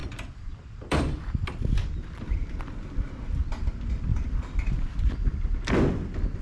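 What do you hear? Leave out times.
Rear ramp door of an enclosed car trailer being unlatched and lowered by hand: a series of separate metal clanks and knocks from the latches and hinges.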